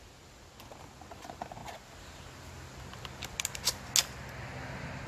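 Shotgun shells being loaded into a semi-automatic shotgun's tube magazine: a few light, scattered clicks, the sharpest about three and a half seconds in. A low steady hum comes up about one and a half seconds in.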